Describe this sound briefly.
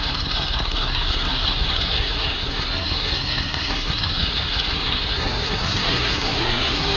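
John Deere 5050E tractor's three-cylinder diesel engine running steadily while its front dozer blade levels soil.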